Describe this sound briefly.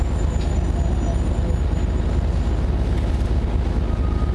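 Orion VII low-floor hybrid transit bus running, a steady low drone of its engine and drivetrain. Buses of this batch sound 'jacked-up', and this one most of all.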